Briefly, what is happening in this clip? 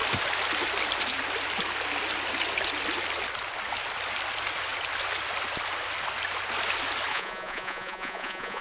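Small stream running over stones: a steady rush and babble of water.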